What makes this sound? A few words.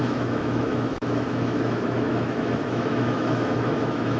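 background noise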